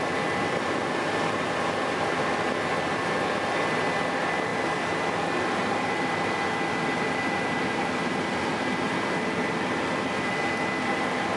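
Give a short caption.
Helicopter cabin noise in flight: the steady drone of the engine and rotors heard from inside, with a constant high whine over it.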